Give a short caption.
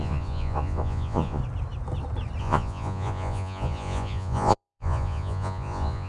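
Chickens clucking, with short calls scattered over a steady low hum and a few sharp clicks.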